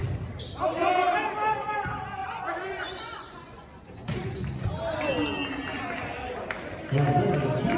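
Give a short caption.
Volleyball being struck and bouncing in an echoing gymnasium, with sharp smacks from serves, passes and hits, and players' and spectators' voices calling out in bursts.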